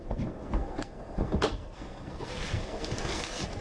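A wooden wall-cabinet Murphy bed being pulled down. There are a few knocks in the first two seconds, the sharpest about one and a half seconds in, then a longer rustle as the plastic-wrapped mattress swings out.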